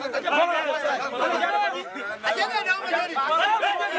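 Men's voices talking over one another in lively group chatter, with one man speaking out loud above the crowd.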